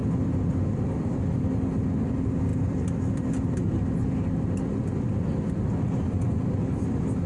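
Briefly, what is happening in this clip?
Steady jet airliner cabin noise: engine and airflow rumble with a constant low hum, unchanging throughout.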